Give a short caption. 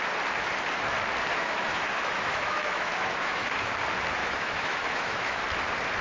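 Large audience applauding steadily.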